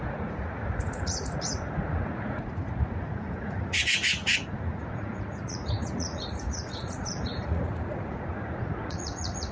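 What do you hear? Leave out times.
Wild birds calling.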